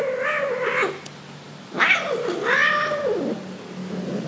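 A cat yowling: two long, wavering meows, the first at the start and the second about one and a half seconds in.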